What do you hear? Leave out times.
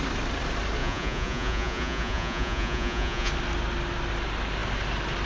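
Slow-moving street traffic.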